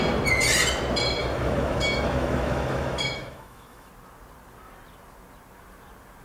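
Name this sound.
diesel locomotive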